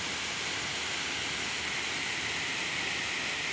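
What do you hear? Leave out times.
Waterfall pouring into a pool: a steady rush of falling water.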